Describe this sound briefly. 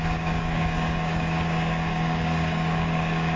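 Small boat engine running steadily at constant speed, a strong even hum as the wooden boat cruises along.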